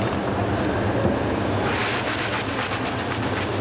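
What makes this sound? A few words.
packing machine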